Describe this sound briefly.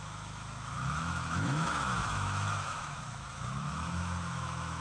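BMW 635CSi's straight-six engine running through a custom stainless steel exhaust, idling and blipped repeatedly so the revs rise and fall.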